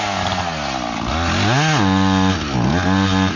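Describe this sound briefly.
Husqvarna two-stroke chainsaw cutting into the trunk of a large oak tree.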